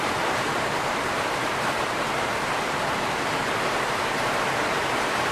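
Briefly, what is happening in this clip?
Steady rain falling, an even hiss without separate drops standing out.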